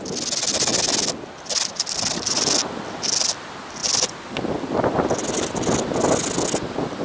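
Hand pruning saw cutting back and forth through a small wooden bow-drill fireboard, a rasping stroke about every half second to second, running nearly continuously in the second half. It is cutting the notch into the drilled hole that will collect the wood dust.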